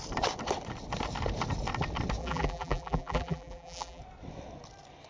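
Running footsteps on dirt and grass with jostling gear, irregular thuds over a heavy low rumble that eases off after about three and a half seconds.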